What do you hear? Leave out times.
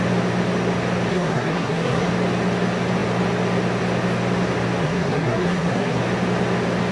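Steady low machine hum with an even hiss over it, unchanging throughout.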